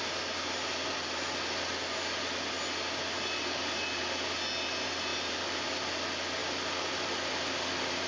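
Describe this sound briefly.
Table saw running steadily, its blade cutting into the edge of a plywood disc as the disc is turned round on a pivot jig.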